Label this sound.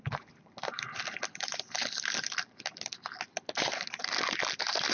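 card pack wrapper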